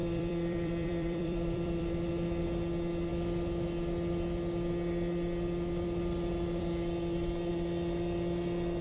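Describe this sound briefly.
86cc big-bore scooter engine running hard on a road test.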